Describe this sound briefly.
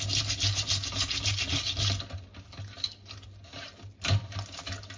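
A tile grout brush scrubbing the shell of a blue swimmer crab in shallow water.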